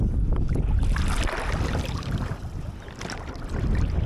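Strong wind buffeting the microphone, a low gusting rumble, with a brief rushing hiss about a second in.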